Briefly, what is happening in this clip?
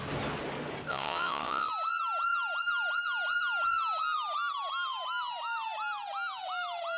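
Ambulance siren wailing.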